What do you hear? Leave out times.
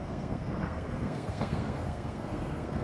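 Turboprop engines of a line of C-130 Hercules transports taxiing, led by a C-130J Super Hercules with six-bladed propellers.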